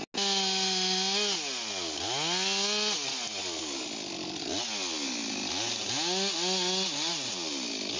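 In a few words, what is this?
chainsaw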